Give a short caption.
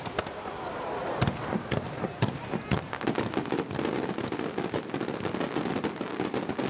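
Aerial fireworks barrage.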